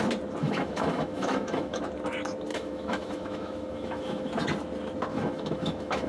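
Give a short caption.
Clothes being handled and pulled out of an open clothes dryer: irregular clicks and knocks as fasteners and fabric hit the metal drum, over a steady hum.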